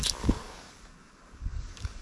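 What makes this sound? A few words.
fishing reel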